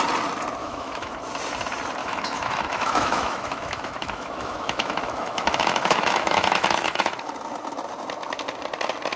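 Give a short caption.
Pool balls rolling out of a clear tube down a wooden pegboard slope, knocking against each other and the pile below in a quick run of sharp clacks.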